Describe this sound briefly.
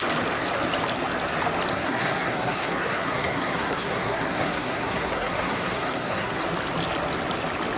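Shallow stream water running steadily over rocks, with a few brief clicks.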